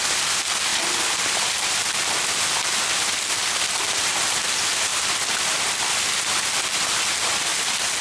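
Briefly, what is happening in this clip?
Steady rain falling.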